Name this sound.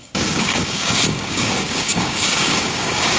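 fabric rustling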